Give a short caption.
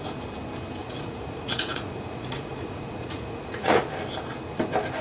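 A plastic refrigerator timer case being pried at with a thin metal pick.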